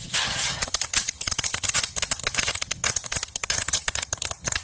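Weko Flashcracker crackling firecracker: a short fuse hiss, then a rapid, dense string of sharp crackling pops for about four seconds. It crackles out with no closing bang.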